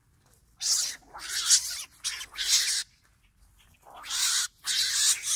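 Snared mongooses giving harsh, hissing screeches in a run of bursts from about a second in, pausing briefly, then starting again about four seconds in.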